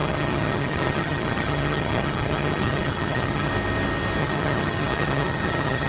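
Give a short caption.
Helicopter in flight, heard from inside the cabin: a loud, steady drone of engine and rotor noise with a steady high-pitched whine over it.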